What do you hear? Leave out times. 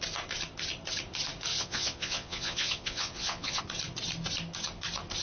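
A tarot deck being shuffled by hand.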